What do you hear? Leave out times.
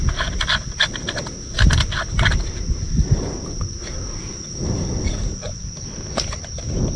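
Insects trilling on one steady high note throughout, over irregular footsteps and rustling clicks, with a few louder low rumbles.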